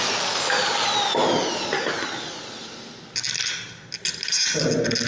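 Corded electric drill spinning down after drilling stainless steel, its whine falling in pitch and fading over about three seconds. Then light clicks and rubbing as small metal lock parts are handled.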